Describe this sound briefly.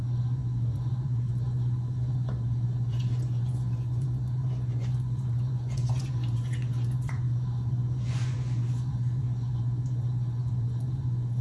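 A steady low hum throughout, with a few faint clinks of a serving spoon against a pot as steak and gravy are spooned out.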